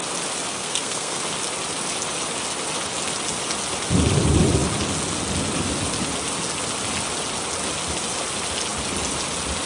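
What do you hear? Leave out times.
Heavy rain falling in a steady hiss.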